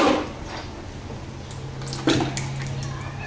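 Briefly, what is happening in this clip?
A ladle pouring a milky dairy liquid into a cloth straining bag, splashing.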